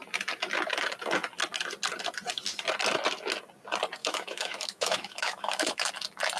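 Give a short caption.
Jelly beans clicking and rattling against each other as fingers pick through them: a dense run of small sharp clicks for much of the time, thinning to a few scattered clicks.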